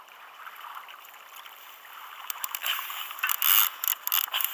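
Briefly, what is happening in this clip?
Water sloshing and gurgling around a plastic sit-on-top kayak, with irregular scrapes and knocks of fishing gear against the hull.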